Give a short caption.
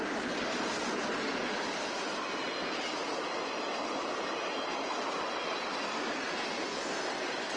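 Freight cars of a CSX freight train rolling past at speed: a steady loud rumble of steel wheels on rail with rhythmic clickety-clack over the rail joints.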